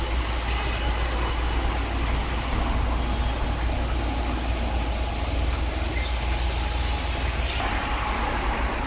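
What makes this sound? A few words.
traffic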